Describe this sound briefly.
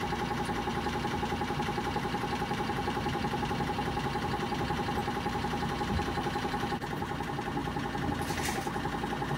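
Steady mechanical hum with a constant whine.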